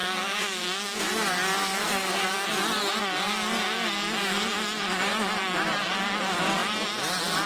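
Several motocross bikes racing together, their engines revving up and down at different overlapping pitches.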